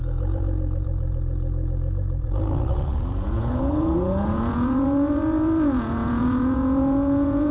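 2017 Ford GT's twin-turbo 3.5-litre V6 running with a steady low note, then accelerating from about two and a half seconds in. Its pitch climbs steadily, drops once with an upshift about five and a half seconds in, and climbs again.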